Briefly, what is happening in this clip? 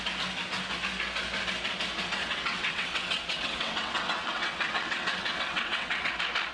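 Darjeeling Himalayan Railway 0-4-0 saddle-tank steam locomotive working steadily, its exhaust beats and steam hiss running on without a break.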